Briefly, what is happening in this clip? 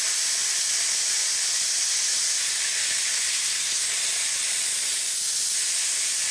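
Plasma cutter set to 50 amps cutting half-inch steel plate.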